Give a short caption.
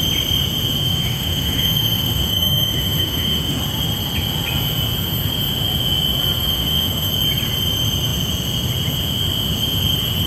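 A steady chorus of insects, high-pitched and shrill, keeps up without a break over a faint low outdoor rumble.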